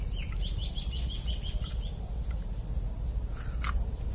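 A small bird gives a quick run of about eight short, high chirps lasting about a second and a half, over a steady low outdoor rumble. A brief scrape sounds shortly before the end.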